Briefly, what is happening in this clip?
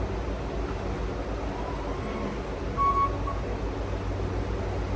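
Crown electric reach truck running with a steady motor hum. Its warning beeper sounds a few single beeps.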